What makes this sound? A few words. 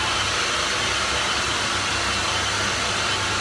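hair dryer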